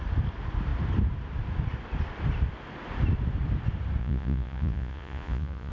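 Wind buffeting the microphone in irregular gusts over the steady hiss of passing city traffic.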